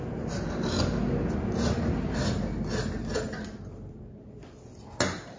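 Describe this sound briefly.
Large tailor's shears cutting through thick woven fabric.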